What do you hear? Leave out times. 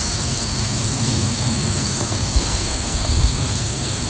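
Steady high-pitched hiss of outdoor ambience with a faint low rumble beneath.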